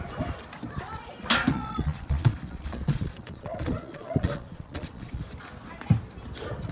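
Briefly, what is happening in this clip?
Metal pen gates clanking and knocking as cattle are handled.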